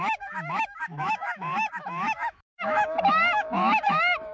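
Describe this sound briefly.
A large flock of snow geese calling: a dense, unbroken chorus of overlapping high honks.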